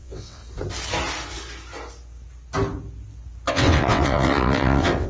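A sheet-metal rear access panel is handled and fitted back onto a dryer cabinet. It starts with faint scraping, then from about three and a half seconds in comes a run of knocks and rattles as the panel is pressed into place.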